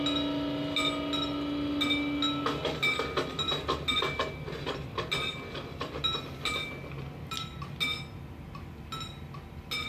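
Model-railway level-crossing bell ringing, a metallic ding about twice a second that grows fainter and sparser towards the end. A steady hum runs under it for the first three seconds or so.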